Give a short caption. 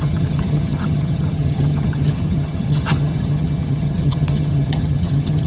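Sheet of origami paper being folded and creased by hand: scattered short crinkles, scrapes and taps at an irregular pace, over a steady low hum.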